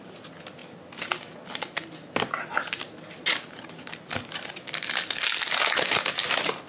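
Wrapper of a Panini Crown Royale football card pack being handled with scattered crinkles and clicks, then torn open, with a loud stretch of crinkling and tearing from about four and a half to six and a half seconds in.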